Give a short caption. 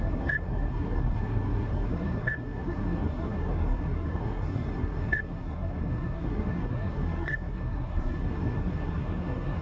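Steady road and engine noise of a car driving at speed on a dual carriageway, heard from inside the car.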